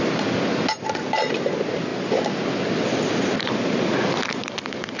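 Metal tongs setting a metal lid onto a burning can of gel fuel: two sharp metallic clinks about a second in. Near the end comes a quick run of crisp clicks and crinkles as a stick sachet of instant coffee is handled and torn open, over a steady background hiss.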